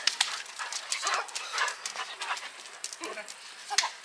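A dog close by, making a string of short, sharp sounds, with people talking faintly behind it.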